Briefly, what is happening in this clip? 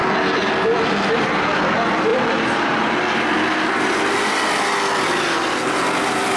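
Several Super Street stock car engines racing together on a paved oval, loud and continuous, their pitch rising and falling again and again as the cars lift and accelerate through the turns and pass by.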